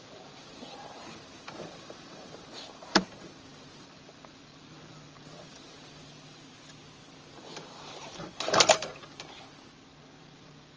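Sewer camera push cable and reel being worked by hand, with a faint steady hum underneath: a single sharp click about a third of the way in and a short cluster of knocks and scrapes about three quarters of the way through.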